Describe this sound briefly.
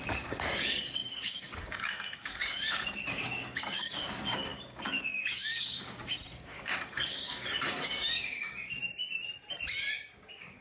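Timbrado Español canaries in breeding cages giving many short, falling chirps over and over, with bursts of wings fluttering in the cage.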